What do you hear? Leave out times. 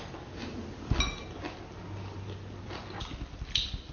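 Close-up eating sounds.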